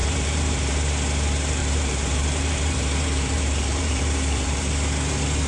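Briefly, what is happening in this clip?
Diesel engine of a passenger train standing at the platform, idling with a steady low hum.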